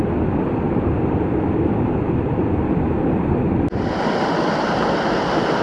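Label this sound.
waterfall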